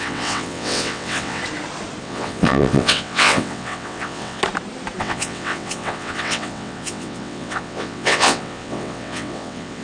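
Scattered clicks and knocks of plastic covers and parts being handled on an overlocker as it is opened up for rethreading, with one louder knock about two and a half seconds in.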